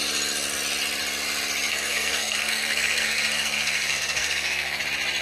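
A machine running steadily: a constant low hum with a hiss above it that holds at one level throughout.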